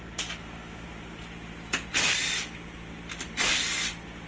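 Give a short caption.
DeWalt cordless impact driver spinning out bolts on a Honda BYBA automatic transmission case, in a series of short hammering bursts.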